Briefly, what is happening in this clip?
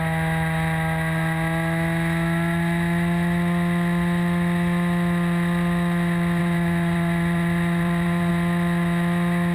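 OS 55 AX two-stroke glow engine of a radio-controlled model aeroplane running steadily at high throttle, heard from a camera mounted on the plane.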